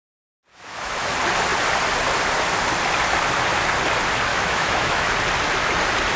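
A shallow creek running over rocks, a steady rush of water that fades in about a second in after silence.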